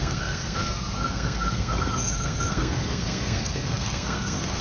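Outdoor ambience with a bird calling a string of short, level whistled notes, about three a second, and a few brief high chirps, over a steady low rumble.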